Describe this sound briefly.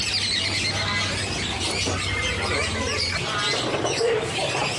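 Caged budgerigars chattering and chirping, many birds at once, in a dense, unbroken chorus of short chirps.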